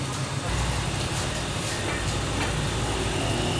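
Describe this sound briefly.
Busy bakery noise.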